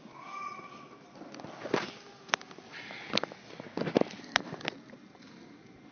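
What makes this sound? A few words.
altar vessels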